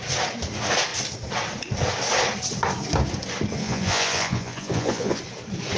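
A phone being handled close to its microphone: irregular soft rustles and a few clicks.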